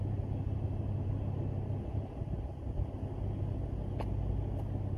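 Ford Focus ST225's turbocharged 2.5-litre five-cylinder engine idling steadily with a low, even exhaust rumble. A few faint footsteps tick near the end.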